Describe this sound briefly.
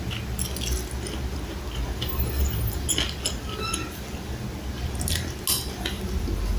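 A person chewing a mouthful of rice and side dish, soft and irregular, with a few sharp clicks of a spoon against the dish.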